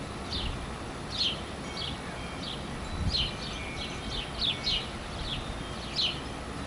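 Small birds chirping: a scattered series of short, high chirps over a steady outdoor background, with a brief low rumble partway through.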